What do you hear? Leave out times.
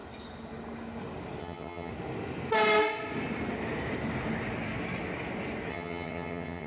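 Indian Railways diesel locomotive running light at speed through a station.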